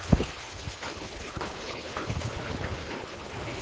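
Very strong hurricane wind and heavy rain making a steady rushing hiss, with low rumbling gusts buffeting the microphone. Two brief thumps come right at the start.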